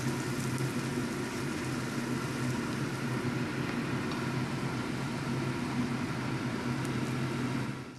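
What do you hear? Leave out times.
Oil sizzling in a frying pan as battered banana fritters (maruya) fry, over a steady low hum.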